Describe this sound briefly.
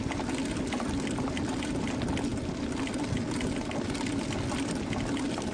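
Knolly Chilcotin mountain bike descending a loose, rocky trail at speed: a steady rush of wind and tyre noise on the low-mounted camera, with constant clatter and rattling as the wheels hit the stones.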